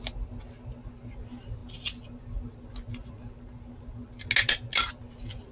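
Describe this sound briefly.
Paper scraps rustling as they are handled.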